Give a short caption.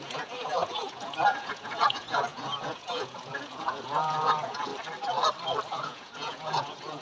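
A flock of Canada geese honking, many calls overlapping without a break.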